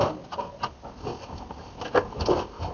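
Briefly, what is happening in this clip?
Computer cables being handled and threaded by hand: irregular knocks, taps and rubbing as the cords are pulled and brush against the desk.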